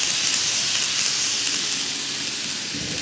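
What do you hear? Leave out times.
N-gauge model train running on model track: a steady rattling hiss of metal wheels on the rails with a faint motor whine.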